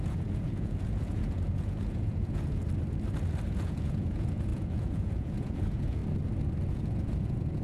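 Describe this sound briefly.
Steady low rumble of a Boeing 747-400 heard inside the cabin over the wing as the jet rolls along the runway, its engines running and undercarriage on the ground.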